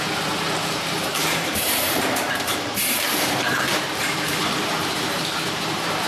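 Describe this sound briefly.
Liquid packing machine running.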